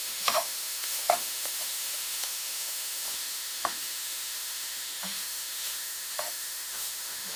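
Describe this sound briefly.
Mixed vegetables sizzling steadily in a frying pan.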